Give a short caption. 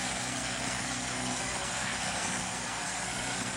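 Fendt vineyard tractor's engine running steadily while its rear-mounted HUMUS flail mulcher works down the row.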